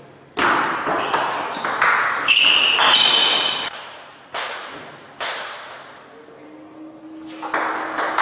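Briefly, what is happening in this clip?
Table tennis ball clicking back and forth between the bats and the table in rallies, with short pauses between points. There are a few short high squeaks along with the clicks.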